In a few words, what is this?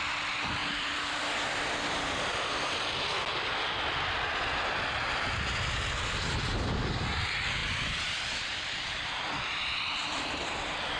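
skiing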